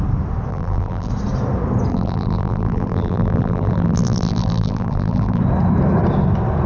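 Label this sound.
birds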